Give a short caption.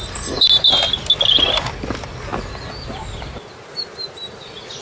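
Birds chirping.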